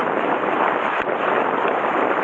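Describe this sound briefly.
Sea surf washing and foaming against shoreline rocks: a steady rush, with wind on the microphone.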